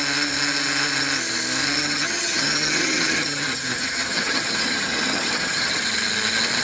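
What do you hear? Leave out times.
A homemade quadcopter's electric motors and propellers in flight, heard from its onboard camera: a steady hum over a hiss of air, its pitch rising and falling with the throttle.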